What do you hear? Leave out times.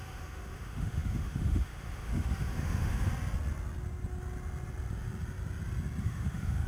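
Radio-controlled model helicopter flying, its rotor and motor whine sliding up and down in pitch as it circles, with gusty wind rumbling on the microphone.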